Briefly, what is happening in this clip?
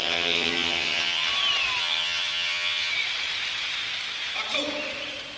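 Audience recording in a large concert hall: high wavering, sliding pitches and voices over a haze of crowd noise.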